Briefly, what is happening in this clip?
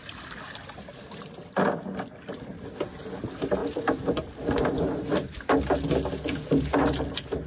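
A wet cast net being hauled in and shaken out into a plastic tub: water splashes and drips from the mesh, and the net and its catch knock and clatter against the plastic.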